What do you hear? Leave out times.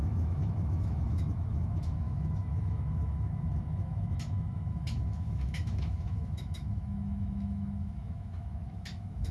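Tram running on its rails, heard from on board: a steady low rumble of the running gear with scattered sharp clicks and rattles and a faint electric whine.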